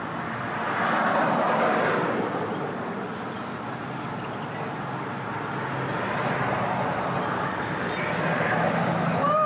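A vehicle passing, its noise swelling and fading over about two seconds near the start, over a steady chirring of insects. Near the end there is a short pitched call.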